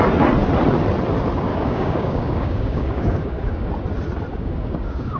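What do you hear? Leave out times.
Wind buffeting the action camera's microphone on a moving scooter, mixed with road and tyre rumble.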